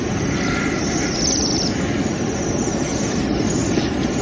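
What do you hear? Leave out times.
Outdoor ambience with a steady background rumble and scattered faint chirps of small birds.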